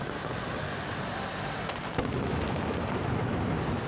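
Aerial fireworks shells bursting: two bangs a little over one and a half seconds in, the second the loudest, then a few lighter cracks, over a steady background rumble.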